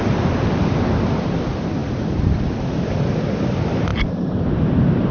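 Surf breaking on the beach and wind buffeting the microphone, a steady loud rush of noise, with a single brief click about three and a half seconds in.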